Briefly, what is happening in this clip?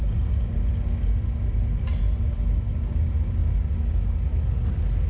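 Steady low rumble of wind buffeting the microphone of a camera carried on a moving bicycle.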